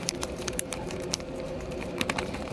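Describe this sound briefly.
Sheets of card-stock paper being handled and flexed, with scattered light taps, clicks and crinkles, over a faint steady hum.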